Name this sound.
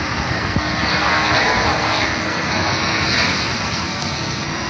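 jet airliner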